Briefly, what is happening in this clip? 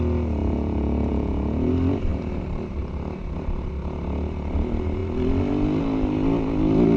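2017 Yamaha WR250F's single-cylinder four-stroke engine pulling the dirt bike up a steep slope.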